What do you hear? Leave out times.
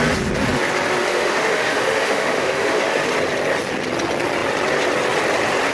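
Engine of an off-road side-by-side running hard at speed.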